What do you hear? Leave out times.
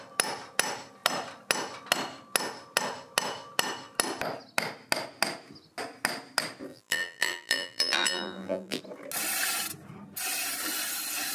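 Hand-operated chain hoist ratcheting as it lifts a heavy oak beam.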